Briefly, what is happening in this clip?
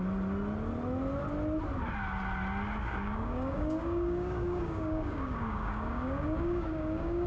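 Nissan Skyline R32 drift car's engine, heard from inside the cabin, revving up and falling back again and again through a drift, with tyres squealing.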